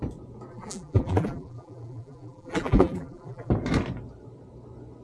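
Metallic knocks and clatters from sheet-metal panel and tools being handled at an HVAC blower cabinet. There is a single click, then three short bursts of rattling, with a low steady hum underneath.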